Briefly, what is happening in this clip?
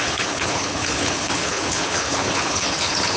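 Opossum lapping and eating soft food from a dish: a run of small wet mouth clicks and smacks at an irregular pace.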